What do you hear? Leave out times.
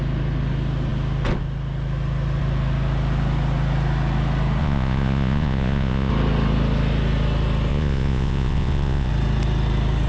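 John Deere X729's three-cylinder diesel engine idling steadily.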